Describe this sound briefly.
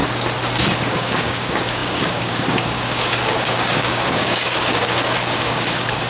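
Raccoons eating sunflower seeds off a wooden deck: scattered crunching clicks and light knocks from shells and paws.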